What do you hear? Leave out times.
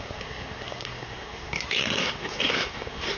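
Close-up crunching and chewing of crunchy Oh!Gamja potato snack sticks.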